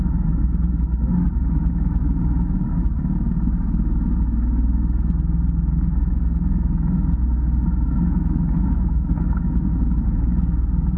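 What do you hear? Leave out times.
Side-by-side UTV engine running under way on a trail as a steady low rumble.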